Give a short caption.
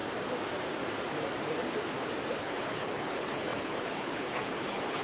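Steady rush of water, an even noise that holds level throughout.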